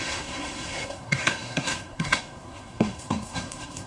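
Hand sweeping and levelling damp couscous grains across a wide metal dish: a soft gritty rustle, then a series of light taps and clinks against the metal.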